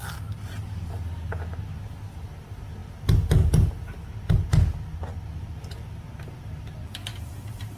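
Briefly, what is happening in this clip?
A kitchen knife cutting lemongrass on a plastic cutting board: scattered light taps.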